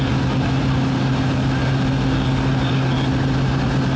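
Propeller-driven jump plane's engine droning steadily, heard from inside the cabin as a loud, even hum with a strong low tone.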